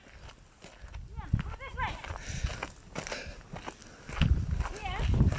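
Herd of cattle walking close by, their hooves thudding on a dirt track and grass, the steps heavier in the last second and a half. Faint voices are heard in between.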